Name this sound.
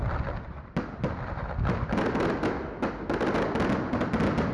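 fireworks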